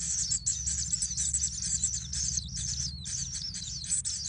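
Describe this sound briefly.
Kingfisher nestlings giving a dense, continuous chorus of high, rapid chirping begging calls over a low steady hum.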